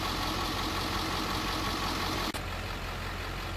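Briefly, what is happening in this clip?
Steady rushing wind noise over the low hum of an idling vehicle engine, broken by brief dropouts where the footage is cut.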